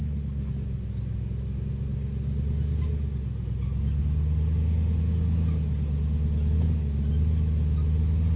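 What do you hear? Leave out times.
Jeep engine running low and steady as it crawls off-road.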